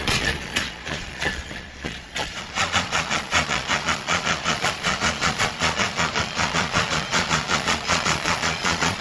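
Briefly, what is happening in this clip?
A passenger train rolling past on the rails, its wheels clicking and clattering over the track and growing steadily louder.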